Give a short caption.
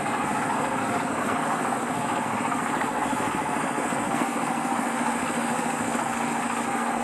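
Corn hammer mill, driven by a small single-cylinder diesel engine, running steadily as it grinds shelled corn into meal.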